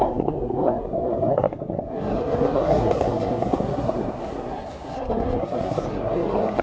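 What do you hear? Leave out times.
Skateboard wheels rolling on pavement: a continuous gritty rumble broken by a few short clacks.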